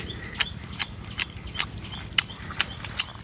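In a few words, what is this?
chewing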